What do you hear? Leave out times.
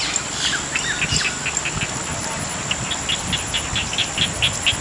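Outdoor birdsong: scattered bird chirps.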